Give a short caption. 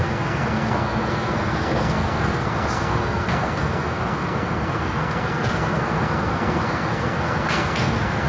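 City transit bus running, heard from inside the passenger cabin: a steady drone of engine and road noise, with a few short sharp rattles and clicks from the cabin fittings.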